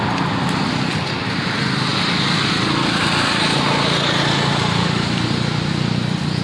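Steady outdoor background noise: a low rumble with a hiss over it, swelling a little about three to four seconds in.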